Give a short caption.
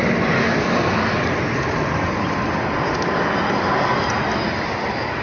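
Jet airliner passing overhead.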